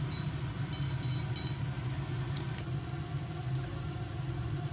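Steady low machine hum with a few light clicks over it.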